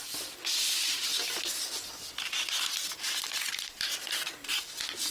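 A square of white paper rustling and sliding as it is folded corner to centre and creased flat by hand, with a loud swish about a second in and several sharp ticks later on.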